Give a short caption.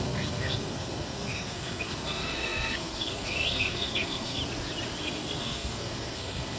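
Birds chirping here and there in short calls over a steady outdoor background hiss.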